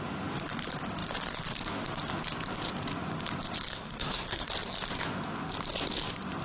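Foil trading-card pack wrapper being handled, crinkling and tearing open in a run of crackly rustles.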